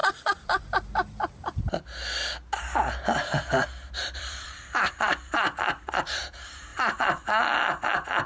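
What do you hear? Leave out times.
Hearty laughter from several people in turn, each laugh a quick run of rhythmic 'ha-ha' pulses: deliberate laughter-yoga laughing in the 'giggle phone' exercise.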